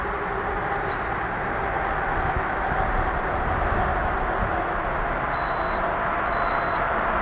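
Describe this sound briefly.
RC One Xtreme quadcopter's motors and propellers whining at a distance, the pitch sliding slowly down and up as it flies, over steady wind noise on the microphone with a few low thumps.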